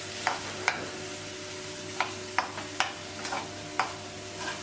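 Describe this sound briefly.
Tomatoes and chopped vegetables sizzling in a frying pan on a gas burner while a metal spoon stirs them, clicking and scraping against the pan.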